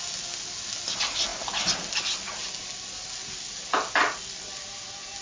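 Diced onions sizzling in hot oil in a stainless steel skillet, with a spatula stirring and scraping them across the pan a few times; the loudest scrape comes about three and a half seconds in.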